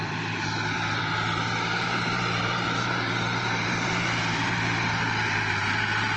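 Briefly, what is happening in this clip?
Diesel tractor engines running steadily under load while pulling loaded trolleys.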